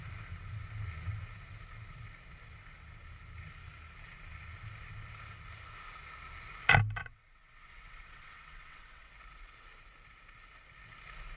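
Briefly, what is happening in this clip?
Skis running on groomed snow: a steady scraping hiss with low wind rumble on the camera microphone.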